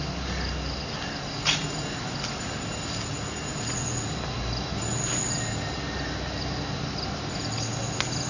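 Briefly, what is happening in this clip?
Insects chirping: a high, steady trill that swells and fades in several stretches over a faint regular ticking. A few sharp clicks break in.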